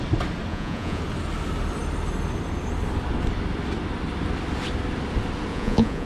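Steady low rumble of road traffic, with a single sharp knock near the end.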